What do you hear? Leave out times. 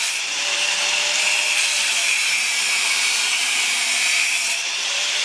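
Angle grinder working sheet steel: a continuous harsh grinding over a steady motor hum.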